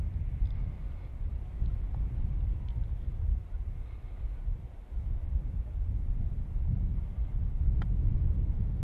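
Wind buffeting the microphone with a steady low rumble. A single faint click about eight seconds in is the club striking the ball on a short chip shot.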